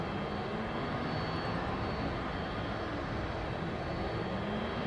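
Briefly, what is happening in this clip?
Boeing 767-300 jet engines running as the airliner rolls along a wet runway: a steady rumble and hiss with a thin high whine above it.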